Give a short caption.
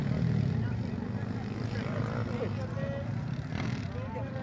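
Underbone motocross motorcycle engines revving and running, their pitch rising and falling as the bikes accelerate around the track, over spectators talking.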